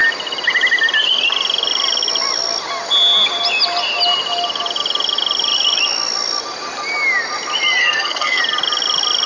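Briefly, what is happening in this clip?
A chorus of several birds calling over one another.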